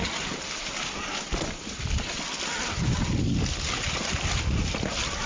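Mountain bike rolling over a wet, muddy trail: a steady hiss of tyres through water and mud, with a sharp knock about one and a half seconds in and low rumbles of wind on the microphone about halfway through and near the end.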